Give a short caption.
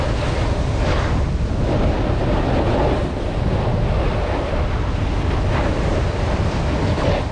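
Wind buffeting the action camera's microphone during a fast downhill ride on a ski slope, a steady heavy rumble that surges unevenly, with the hiss and scrape of sliding over packed snow.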